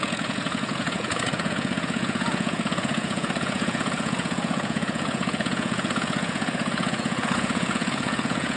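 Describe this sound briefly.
Small antique tractor engines running steadily at low speed as tractors are driven.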